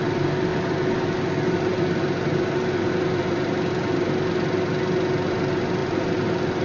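Steady mechanical hum with one constant low tone, unchanging throughout.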